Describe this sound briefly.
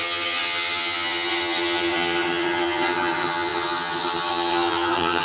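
Modified four-wheel-drive pickup truck engines running at high revs under full load while dragging a pulling sled. The pitch climbs as the first truck gets going.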